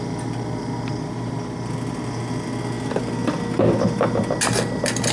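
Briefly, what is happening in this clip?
Water filling a Stanley stainless steel vacuum thermos.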